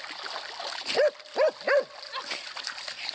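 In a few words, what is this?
dog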